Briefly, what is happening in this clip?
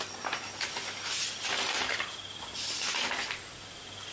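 Pen scratching on notebook paper and sheets of paper being handled and shuffled: irregular short scratches, rustles and light taps, with a few sharper taps.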